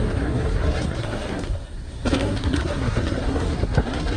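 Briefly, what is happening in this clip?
Mountain bike descending a rocky, dusty trail at speed: a continuous rumble and rattle of tyres on dirt and loose rock and of the bike's frame and chain, with heavy wind noise on the microphone. The noise drops out briefly a few times.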